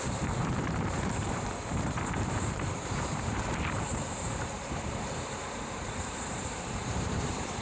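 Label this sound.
rumble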